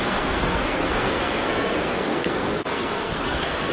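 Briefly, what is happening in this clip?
Small surf waves washing up and over a sandy beach, with wind buffeting the microphone.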